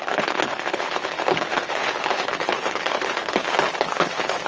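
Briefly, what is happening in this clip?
Steady rain, with many sharp raindrop hits landing close to the microphone.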